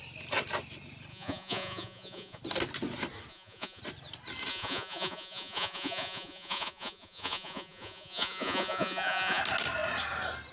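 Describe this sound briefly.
Domestic chickens clucking on and off, with many sharp clicks and knocks scattered among the calls and a faint steady low hum underneath.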